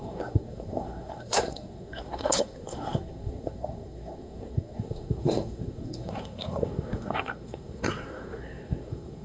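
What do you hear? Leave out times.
A child eating black bean noodles (jjajangmyeon), close-miked: slurping noodles in a few short bursts and chewing, with scattered sharp clicks.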